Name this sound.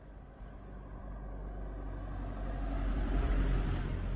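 car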